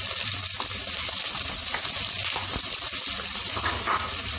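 Freshly added chopped onions sizzling in hot oil in a frying pan, stirred with a wooden spatula, with a few short scrapes.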